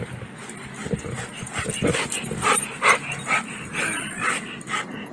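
Chesapeake Bay retriever panting in quick, uneven breaths, louder from about one and a half seconds in.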